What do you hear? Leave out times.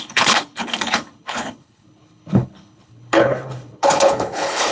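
Metal workshop handling sounds.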